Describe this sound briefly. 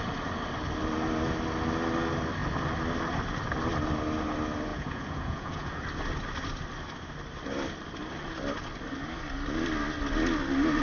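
Two-stroke KTM 150 XC-W dirt bike engine running on the trail, its pitch rising and falling as the throttle is opened and eased off again and again, over wind and trail noise.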